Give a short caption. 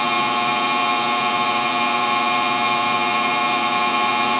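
Electric light buzzing: a steady electrical buzz on one unchanging low pitch with many bright overtones, holding level throughout.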